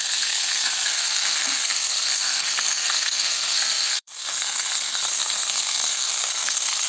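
Skin-on chicken thighs sizzling loudly in a stainless steel frying pan, frying in the fat rendered from their own skin with no oil added. The steady sizzle cuts out for an instant a little past the middle, then resumes.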